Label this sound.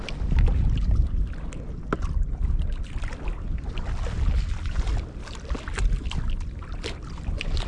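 wind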